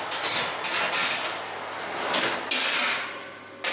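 Knocks and clatter of a domestic oven door and its wire rack being handled as a heated foam PVC sheet is lifted out, with a sharp knock near the end.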